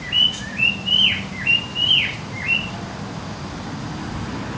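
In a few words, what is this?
songbird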